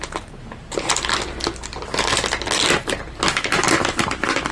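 Crinkling and crackling of a clear plastic soft-bait package as it is handled and opened by hand, in a run of rustles starting about a second in.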